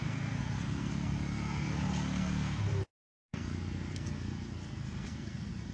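A steady low engine-like rumble, the kind of sound motor traffic makes, broken by a sudden half-second gap of silence about halfway through.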